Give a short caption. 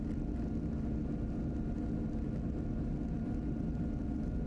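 Steady engine and road noise of a car driving, heard from inside the cabin.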